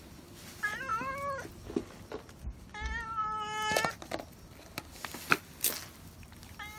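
Black stray cat meowing three times, the middle call longest and wavering in pitch, with a few light taps between the calls. The cat is hungry and begging for food.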